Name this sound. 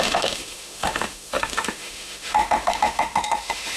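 whisk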